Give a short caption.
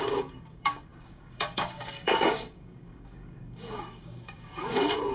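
Plastic air-conditioner condenser fan blade being handled and turned over on a tile floor: rubbing and scraping with several sharp knocks of plastic on tile.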